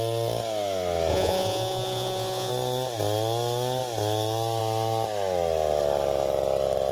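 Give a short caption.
Stihl 070 two-stroke chainsaw ripping lengthwise through coconut wood.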